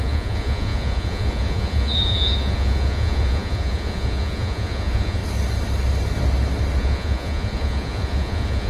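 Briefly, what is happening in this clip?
Diesel railcars, including a JR Shikoku 1500 series, idling at a station with a steady low engine rumble.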